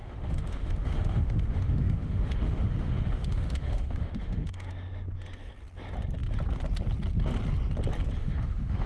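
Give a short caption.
Transition Patrol enduro mountain bike riding fast down a rocky dirt trail: a steady rush of tyres over dirt and stone with a constant rattle and knocking of the bike over the bumps.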